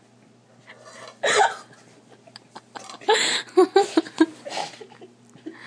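Young women's stifled laughter: a short burst about one and a half seconds in, then a run of quick, gasping laugh pulses in the middle.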